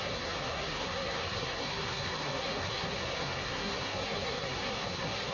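A steady, unchanging mechanical hum like an idling engine, with a faint steady whine above it.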